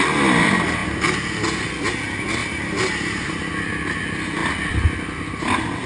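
Motocross bike engines running at the start gate, revving up and down at first and then settling to a steady drone.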